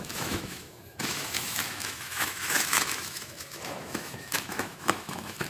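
Plastic bubble wrap around a parcel rustling as it is handled, then cut with scissors near the end, with many short sharp clicks.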